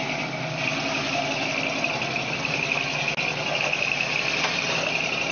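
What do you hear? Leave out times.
Engine of a lifted square-body 4x4 SUV running steadily under load as it crawls up a steep rock slope, with a steady high-pitched whine over it.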